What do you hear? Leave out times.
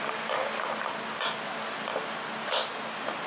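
Kitchen knife rapidly chopping red onions on a wooden chopping board: fast runs of blade knocks against the wood.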